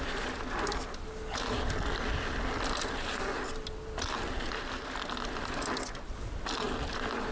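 Ibis Ripmo mountain bike rolling fast down a dry dirt trail: continuous tyre and rattle noise over the ground, with a faint steady hum coming and going. Three sharper knocks, about two to three seconds apart, come as the wheels hit bumps.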